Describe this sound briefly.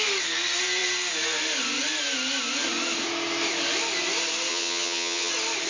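A few handling clicks.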